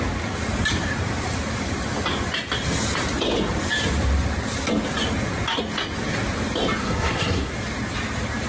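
Metal clanks of a ladle and wok, about a dozen sharp strikes at irregular intervals, over a steady sizzle of noodles pan-frying in oil in a wok.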